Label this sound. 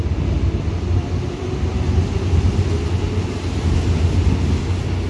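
subway train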